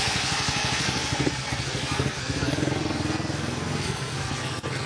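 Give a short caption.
A small engine running steadily: a low, fast-pulsing drone with hiss over it.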